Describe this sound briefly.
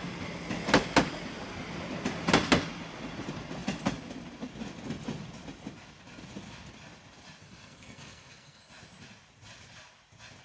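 Diesel railcar passing close and pulling away.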